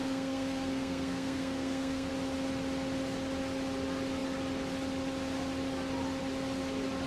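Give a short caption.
Hyd-Mech S-20A automatic horizontal band saw running: a steady, constant-pitched machine hum over an even hiss, as the machine works through its automatic cycle feeding bar stock.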